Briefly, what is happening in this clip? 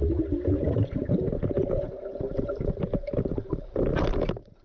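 Water gurgling and rushing against a camera in the water, in uneven surges with scattered knocks and clicks.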